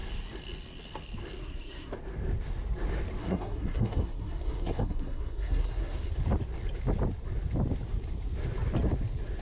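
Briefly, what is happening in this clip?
Cyclocross bike ridden over bumpy grass: chain and drivetrain rattling and clicking irregularly over the bumps, over a steady low rumble of wind and tyres.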